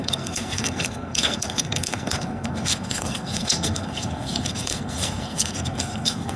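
Light plastic clicks and rubbing as a red plastic hub is fitted into a black plastic FischerTechnik gear and the parts are turned in the hands. The clicks are scattered and irregular; the sharpest comes a little before three and a half seconds in.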